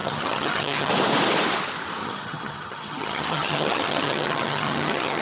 Beach Pokrovka, Obwód mikołajowski, Ukraina - Calm Black Sea - binaural
Black Sea, Pokrovka beach
I am sitting at the seashore, which is calm
Binaural recordins, Olympus LS-100 plus binaural microphones Roland CS-10EM
Suavas Lewy